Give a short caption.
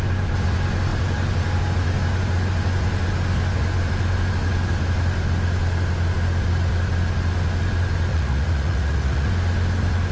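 Light aircraft's piston engine and propeller droning steadily, heard inside the cabin in flight on the approach to land.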